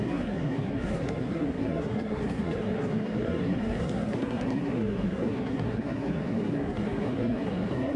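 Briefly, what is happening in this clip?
Cabin noise of an Airbus A350-900 taxiing: the steady hum and rumble of its Rolls-Royce Trent XWB engines at taxi power, with a constant tone running through it.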